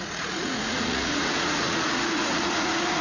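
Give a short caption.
Diesel engine of a Mercedes-Benz Unimog fire truck pulling away.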